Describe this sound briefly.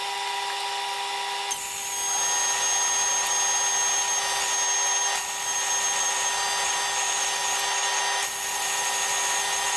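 Power tool spinning a wire wheel to brush steel subframe parts clean before welding. It gives a steady whine with a scratchy hiss that comes and goes as the wheel bears on the metal.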